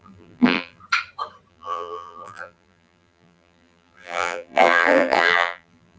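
A man coughing: a single short cough about a second in, then two hard coughs close together near the end.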